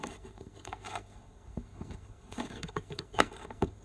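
A plastic toy doll being handled and pushed onto its plastic display stand: a run of small clicks, taps and rustles, with one sharper knock a little after three seconds in.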